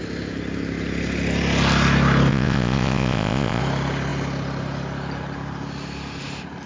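A motor vehicle driving past, its engine and road noise growing louder to a peak about two and a half seconds in, then slowly fading away.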